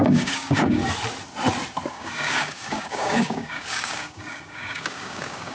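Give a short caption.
A plywood lid being laid over a wooden storage chest and fitted into place: scattered light knocks and wood rubbing on wood, quiet.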